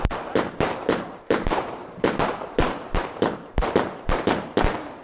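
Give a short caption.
A multi-shot aerial firework cake firing.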